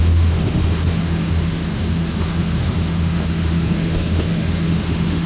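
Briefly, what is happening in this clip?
Electric air blower running steadily to keep a PVC inflatable blown up: a continuous low hum with a hiss above it.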